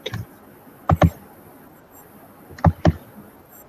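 Clicking at a computer: a faint single click, then two pairs of quick clicks, as the next presentation slide is brought up.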